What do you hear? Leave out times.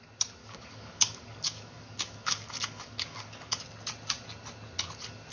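Close-miked chewing of a mouthful of sauerkraut: irregular wet smacks and clicks from the mouth, over a low steady hum.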